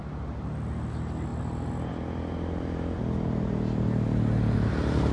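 A motor vehicle's engine running and growing steadily louder as it draws near, its pitch shifting about halfway through, then cut off abruptly near the end.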